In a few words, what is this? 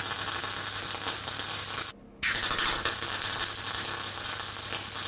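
welder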